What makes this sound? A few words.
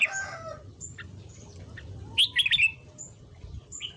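bulbul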